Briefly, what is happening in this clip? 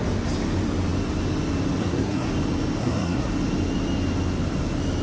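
Earth drill rig (crawler-crane base machine) running steadily under load as its kelly bar winds the drilling bucket up through the pile casing. A deep engine hum.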